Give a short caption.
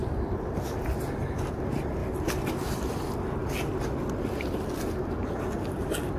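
Footsteps crunching and scuffing on a dry, pine-needle-covered dirt trail.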